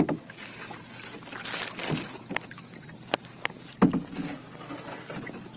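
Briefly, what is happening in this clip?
Water splashing and lapping against a sailing canoe's hull, with irregular knocks and creaks from the boat's wooden spars and rope rigging.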